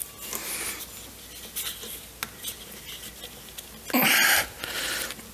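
Hands working the block heater's power cord into place on a small diesel engine: faint rubbing and a few light clicks, then one loud short rustle about four seconds in.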